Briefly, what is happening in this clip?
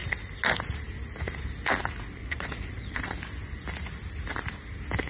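A steady, high-pitched chorus of insects, with a few footsteps on the field edge.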